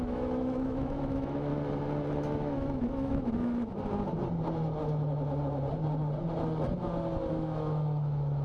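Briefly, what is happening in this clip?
Rallycross car's engine heard from inside the cabin, running at high revs with the pitch wavering up and down as the driver works the throttle.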